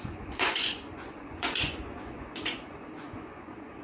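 Wooden puzzle pieces knocking and clattering against a wooden puzzle board and the desk top as they are picked up and fitted in: three light knocks about a second apart, the last one fainter.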